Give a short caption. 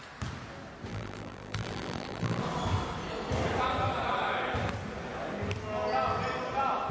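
A basketball bouncing and being dribbled on an indoor hardwood court, echoing in a large sports hall, with players' voices calling out over it.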